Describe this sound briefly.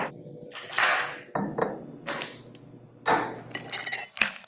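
A cleaver chopping and cracking through a cooked lobster's shell onto a wooden cutting board: a series of sharp knocks and crunches.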